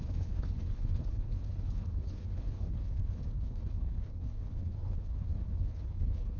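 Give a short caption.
Car driving on a rain-soaked road, heard from inside the cabin: a steady low rumble of engine and tyres with a hiss of water on top.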